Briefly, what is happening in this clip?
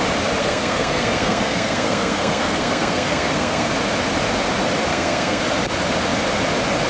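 Floodwater pouring over the rim of Ladybower Reservoir's bellmouth overflow spillway and down its shaft: a steady, loud rush of falling water.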